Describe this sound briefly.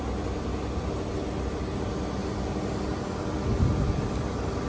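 Heavy mobile cranes' diesel engines running at a steady speed while hoisting a locomotive, a constant low hum.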